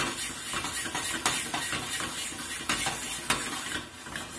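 Shrimp sizzling in a Worcestershire-based sauce in a hot skillet, with frequent sharp clicks and clatter of metal against the pan as they are moved around. The clatter stops near the end, leaving a quieter sizzle.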